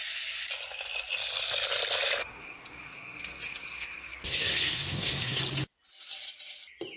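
Rice being washed in water by hand: splashing and sloshing in a few separate stretches of a second or so, each starting and stopping abruptly. A few short, faint knocks near the end.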